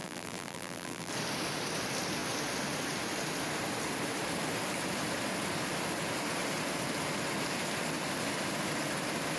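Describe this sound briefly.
Heavy rain pouring steadily onto plants and ground, with muddy runoff water flowing over the ground.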